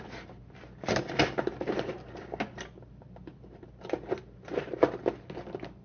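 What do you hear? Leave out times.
Hot glue gun being squeezed: irregular clicks and rattles of its trigger feed in several short clusters as the glue stick runs out.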